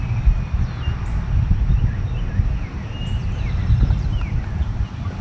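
Wind buffeting the microphone, a gusty low rumble, with faint short bird chirps scattered through it.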